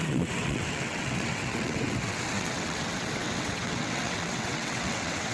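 Ocean surf breaking and washing up a sandy shore in a steady rush, with wind buffeting the microphone, a little stronger at the start.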